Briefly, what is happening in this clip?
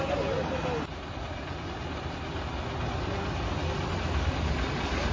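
A vehicle engine running steadily.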